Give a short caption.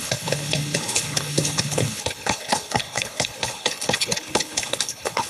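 Wooden pestle pounding in a mortar, a quick, even run of sharp knocks.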